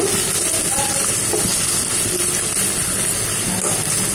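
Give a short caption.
Sliced onions sizzling in hot oil in a pan, being fried toward golden brown, with a steady hiss. A metal spatula stirs them, scraping and knocking against the pan now and then.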